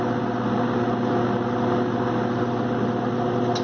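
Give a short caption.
Vintage McGraw Edison New Home 20-inch box fan running with its blades on: a steady motor hum with the rumble of bearing run-out, which is less at medium or low speed.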